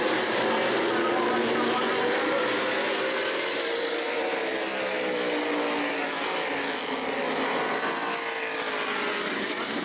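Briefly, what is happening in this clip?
A pack of modified stock cars racing flat out on an oval, their V8 engines running in a steady, loud chorus whose pitch rises and falls as they lap the track.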